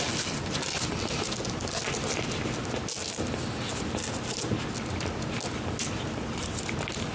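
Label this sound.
rustling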